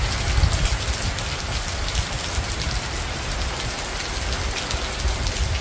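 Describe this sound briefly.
Steady rain falling on surfaces, with fine drop ticks.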